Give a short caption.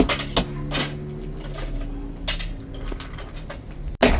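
Sharp clicks and clacks of walnut shells being cracked and picked apart by hand, a dozen or so separate knocks.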